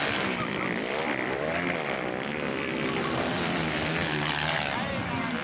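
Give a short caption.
Several motocross dirt bike engines revving as they race, the pitch rising and falling over and over as riders open and close the throttle.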